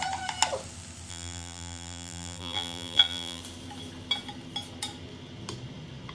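Wooden chopsticks stirring bitter melon and egg in a frying pan, with a light sizzle. Partway through come a handful of separate sharp clicks as the chopsticks scrape the food out of the tilted pan into a bowl.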